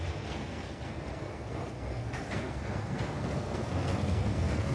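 Small caterpillar-themed kiddie roller coaster train rumbling along its steel track as it passes close by, getting louder toward the end, with a faint falling whine.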